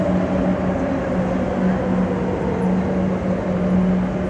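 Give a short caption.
Madrid Metro 7000-series electric train pulling into the station and braking to a stop.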